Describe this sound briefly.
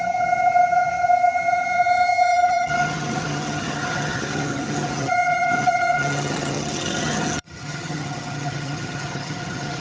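A curved horn trumpet blown in steady single-pitch blasts: two short toots.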